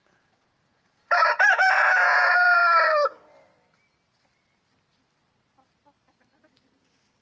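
A silver-laced Wyandotte rooster crows once. The crow lasts about two seconds and breaks over a couple of short notes before a long, slightly falling held note that stops abruptly. A few soft clucks follow near the end.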